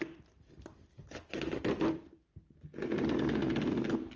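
A cardboard parcel being torn open: a short rip about one and a half seconds in, then a louder rip lasting about a second.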